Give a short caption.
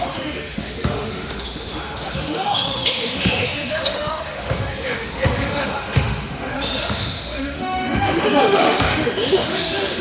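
Basketball bouncing repeatedly on a hardwood gym floor, with voices of players and onlookers echoing around a large hall.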